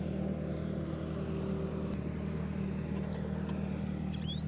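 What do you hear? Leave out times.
Jet ski engine running steadily at low speed, an even drone.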